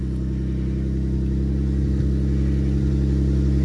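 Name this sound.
jeep engine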